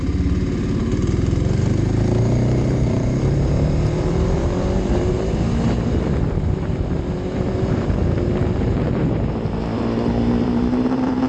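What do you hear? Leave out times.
Kawasaki D-Tracker's single-cylinder four-stroke engine under way.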